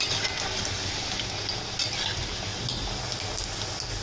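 Strips of maida dough deep-frying in hot oil in a stainless-steel kadhai, sizzling steadily, with sharp clicks and scrapes as a spatula stirs them against the pan. The loudest click comes about two seconds in.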